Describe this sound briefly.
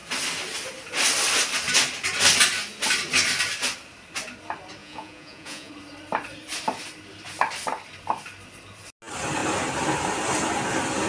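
Dough being rolled out with a wooden rolling pin on a wooden board: irregular knocks, clicks and rolling strokes.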